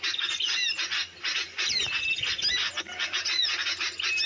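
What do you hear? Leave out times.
Dense, agitated chorus of bird chirps and chatter, many calls repeating fast over one another.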